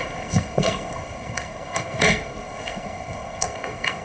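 Plastic K'nex rods and connectors being handled and snapped together, knocking on a wooden tabletop: scattered sharp clicks, the loudest a little past two seconds in.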